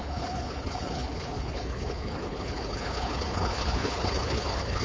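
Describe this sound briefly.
Diesel-electric locomotive engines running with a steady low rumble as two locomotives at the rear of a passenger train pass and draw away, growing gradually fainter.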